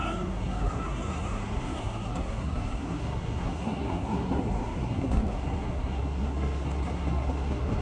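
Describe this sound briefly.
First Great Western HST (InterCity 125) passing: the steady rumble and wheel noise of its Mark 3 coaches on the rails.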